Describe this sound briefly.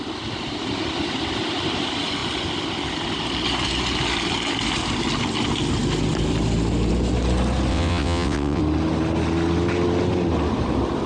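Cars driving through a shallow flooded road ford, with water splashing and hissing around the tyres.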